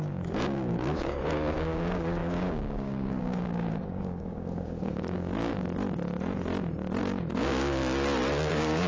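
Motocross dirt bike engine, heard close up from a helmet camera, revving up and falling away several times as the throttle is opened and shut over the jumps and turns. It settles to a lower, quieter stretch around the middle, then climbs hard again about seven seconds in.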